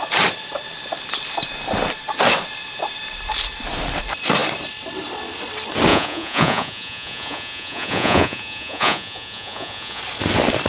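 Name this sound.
shovel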